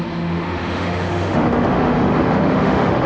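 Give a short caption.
Race car's engine running hard, its pitch climbing and stepping down as it shifts.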